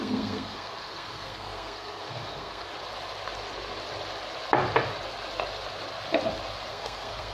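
Cubed eggplant frying in oil with garlic, tomato and spices in a non-stick pan, a steady sizzle. A few short knocks of a wooden spoon against the pan come a little past halfway.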